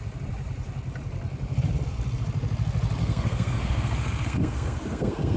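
Wind buffeting a moving microphone: a loud, low, fluttering rumble that grows louder about one and a half seconds in, with a few stronger gusts near the end.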